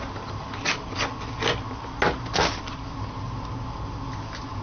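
Trading cards and packs being handled: a handful of brief rustles and taps in the first three seconds, the loudest two a little past two seconds in.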